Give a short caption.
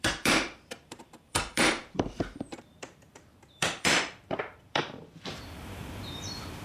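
Hammer tapping a steel punch held against the teeth of an old Japanese maebiki (whaleback) saw blade, working along the teeth one at a time.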